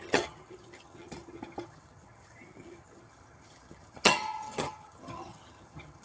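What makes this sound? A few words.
patio heater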